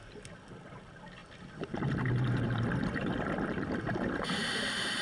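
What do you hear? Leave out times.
Scuba diver breathing through an open-circuit regulator underwater: a hissing inhale.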